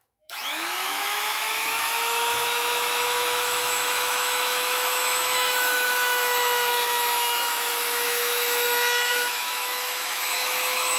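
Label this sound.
router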